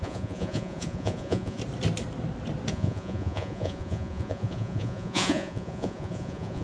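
Small clicks and taps of hard plastic printer parts, the ink-tank frame of an HP Smart Tank 500-series printer, being handled and seated by hand over a steady low rumble. About two thirds of the way through there is one brief, loud hiss.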